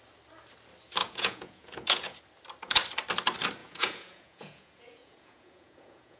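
A wooden panel door's knob and latch rattling and clicking as the door is unlatched and pulled open: a quick run of sharp clicks and knocks lasting about three seconds.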